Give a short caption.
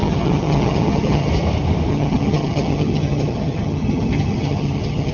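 Express passenger train running through a station at speed behind an electric locomotive.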